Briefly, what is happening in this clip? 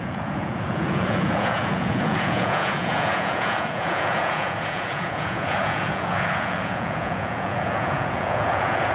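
Southwest Boeing 737 jet engines during landing rollout.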